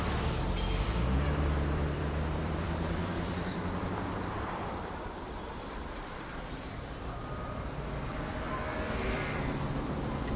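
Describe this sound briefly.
Street traffic noise.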